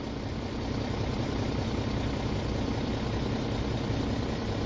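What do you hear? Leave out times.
Scania R450 truck's 13-litre inline-six diesel engine idling steadily.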